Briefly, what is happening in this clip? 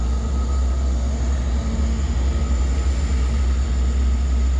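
Loaded coal train rolling past close by: a heavy, steady low rumble of the cars.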